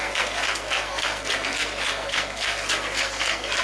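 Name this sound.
clapping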